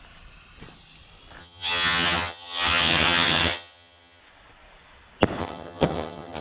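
Comet Goldrush stick rockets launching with two loud rushing hisses about one and a half seconds in. About five and a half seconds in come three sharp bangs as the rockets burst, followed by a dense run of crackling.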